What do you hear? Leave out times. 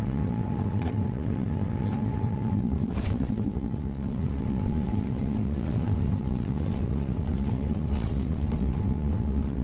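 Cabin rumble of a Boeing 787-9 touching down and rolling out on the runway with its spoilers raised, heard from a window seat over the wing.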